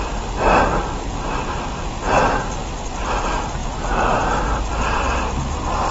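A man breathing close to the microphone, a faint breath every second or two.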